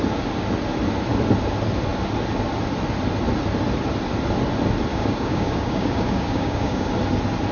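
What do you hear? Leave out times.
Steady machine noise, a low rumble and hiss with a faint constant whine above it, unchanging throughout.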